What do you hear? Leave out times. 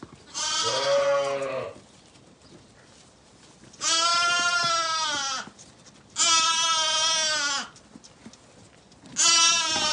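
Zwartbles lambs bleating at bottle-feeding time.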